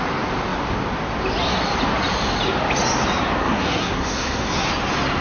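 Steady roadside traffic rumble with a run of short, high animal calls starting about one and a half seconds in.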